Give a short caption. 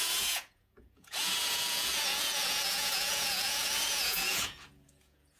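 Milwaukee M12 3/8-inch cordless drill/driver on a lower speed, boring a large bit into a treated 2x4. The motor whines with its pitch wavering under load.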